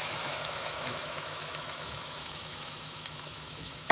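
Hot oil sizzling in a stainless steel pan of fried gram dal and dry red chillies as rice, sour curd and coconut batter is poured in; a steady hiss that slowly dies down.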